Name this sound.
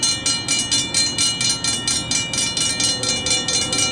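crossing bell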